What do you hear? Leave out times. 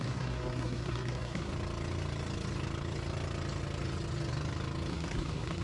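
Pump boat's inboard engine running steadily while the outrigger boat is under way, its pitch shifting slightly a few times.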